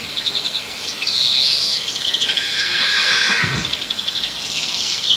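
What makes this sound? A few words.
horse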